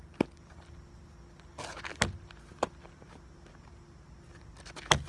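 A few sharp, irregularly spaced knocks and scuffs on asphalt, with a brief scraping rush just before the third knock. The loudest knock comes near the end.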